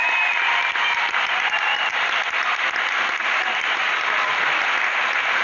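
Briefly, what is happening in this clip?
A crowd applauding steadily.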